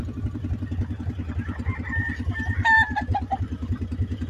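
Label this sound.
rooster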